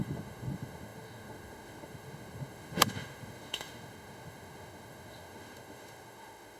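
A golf iron striking the ball off fairway grass: one sharp crack about two and a half seconds in, followed by a fainter tick under a second later.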